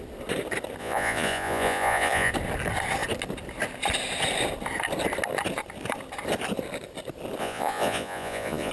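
Climbers' footsteps crunching in snow, with irregular sharp clicks and knocks from their gear.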